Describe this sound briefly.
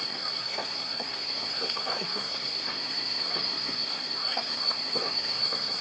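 Homemade reed switch motor running, its metal rotor spinning as the reed switch and coil pulse, giving a fast ticking rattle over a steady high whine.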